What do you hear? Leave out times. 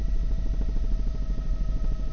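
Helicopter in flight heard from inside the cabin: a loud, steady low rumble of rotor and engine with a steady high whine above it.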